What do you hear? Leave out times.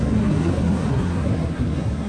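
A motor vehicle's engine running, its pitch rising and falling at times.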